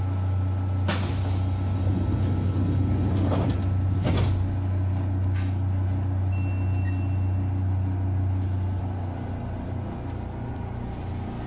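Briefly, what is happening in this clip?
Steady low hum of a commuter train car's onboard equipment while the train stands in a station, with a few knocks and a short high beep.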